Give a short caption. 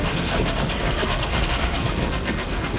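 Steam train running with a steady rattling noise.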